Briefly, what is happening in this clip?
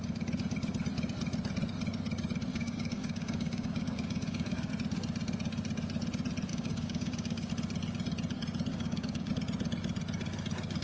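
Steady low rumble of an idling engine, even throughout with no revving.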